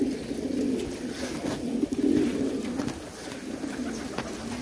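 A flock of racing pigeons cooing, a continuous low murmur of overlapping coos, with a few light clicks scattered through.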